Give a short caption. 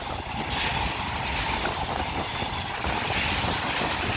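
Covered boxcar wagons of a goods train rolling past close by: a steady rumble of steel wheels on the rails, broken by frequent short clanks and knocks.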